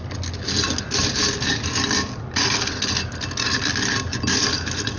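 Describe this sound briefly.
Loose Lego bricks clattering and clinking as a hand rummages through them in a ceramic bowl. The clatter is irregular.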